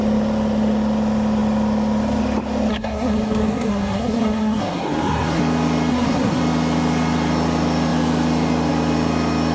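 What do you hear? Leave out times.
Kubota BX compact tractor's three-cylinder diesel engine running at a steady speed.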